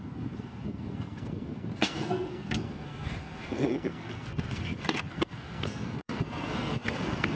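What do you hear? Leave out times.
Stunt scooter wheels rolling on concrete, a steady rumble with wind on the microphone, broken by several sharp clacks as the scooter lands and strikes the metal ramps.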